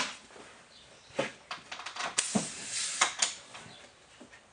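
Clicks and knocks of tools and air fittings being handled, then about a second of compressed air hissing as the shop air supply to the air drill is turned on.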